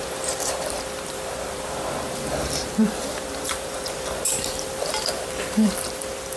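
Eating noodle soup from a stainless steel bowl with chopsticks: a few light clicks of the chopsticks against the bowl, and two short hums of the voice, about three seconds apart. A steady hum runs underneath.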